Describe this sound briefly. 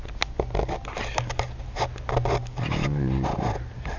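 Handling noise on the microphone: irregular scraping and rustling with many sharp clicks over a steady low hum.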